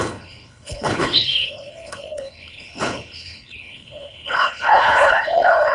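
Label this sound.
dove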